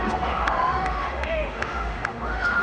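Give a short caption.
Several spectators shouting encouragement at a lifter mid-lift, their raised voices overlapping, with a few sharp clicks among them.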